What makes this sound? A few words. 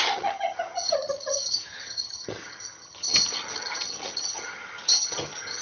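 cat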